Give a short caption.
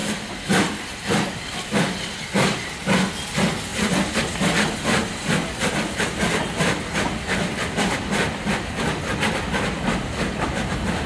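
Steam locomotive pulling away under steam: loud exhaust chuffs with hissing steam, the beats coming closer together as it gathers speed until they merge into a steady rush.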